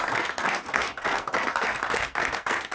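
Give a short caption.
A group of people applauding.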